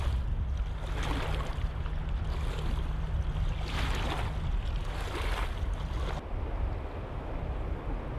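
Wind buffeting the microphone with a steady low rumble, over the rush of a shallow river; hissy gusts come and go and drop away about two-thirds of the way through.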